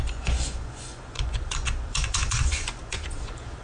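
Computer keyboard being typed on: a quick run of key clicks about two seconds in, entering a figure into a spreadsheet cell.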